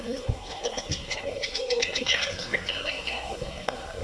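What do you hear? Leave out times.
Birds calling in open countryside: scattered chirps and trills.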